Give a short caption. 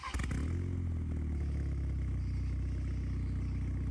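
VW Golf R Mk6's turbocharged 2.0-litre four-cylinder engine starting from behind its exhaust: a brief crank.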